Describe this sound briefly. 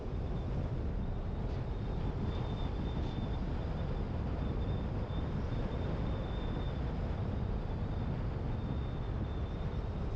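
Car driving on a road: steady rumble of tyres, engine and wind. A faint, thin high tone comes and goes above it.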